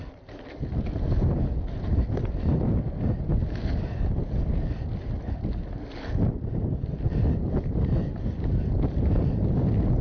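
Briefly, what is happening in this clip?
Mountain bike ridden over a pump track: steady rumble of tyres and wind on a helmet-mounted action camera, with small clicks and rattles from the bike.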